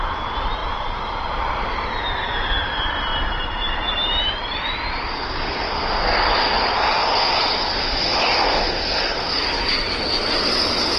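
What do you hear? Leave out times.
Fighter jets on low landing approach: jet engine noise with a high turbine whine that wavers in pitch.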